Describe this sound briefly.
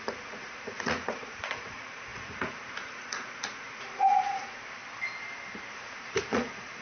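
Screwdriver driving screws into the plastic housing of an electric drill: small clicks and scrapes.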